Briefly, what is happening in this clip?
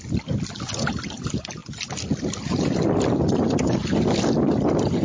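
Water sloshing and splashing against the side of a small boat.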